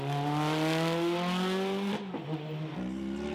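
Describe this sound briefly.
Two straight-piped V8s, a 2005 Chevy Silverado Z71 5.3 and a 2001 Ford Mustang GT, revving over and over, their pitch rising and falling, with a few sharp cracks.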